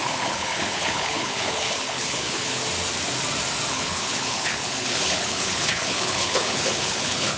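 Diced chicken sizzling steadily in a hot frying pan, with the odd scrape of a spatula as it is stirred.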